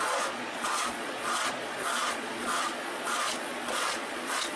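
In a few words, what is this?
sanding block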